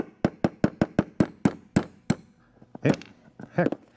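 Rapid, evenly spaced taps of a nylon-faced hammer on a steel pin punch, about five a second, driving out a pin that has just broken loose in a rusted Winchester 1873 set trigger assembly. The tapping stops a little over two seconds in.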